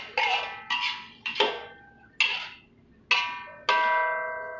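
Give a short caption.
A spatula knocking and scraping against a thin aluminium wok while stir-frying water spinach. Each strike rings briefly like a bell.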